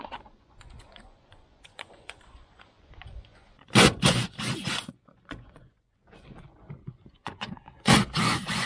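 A DeWalt 20V MAX cordless driver spins out the 14 mm seat-mounting bolts in two bursts of about a second each, about three and a half and seven and a half seconds in. Before that, metal sockets clink and scrape in a plastic socket case as one is picked out.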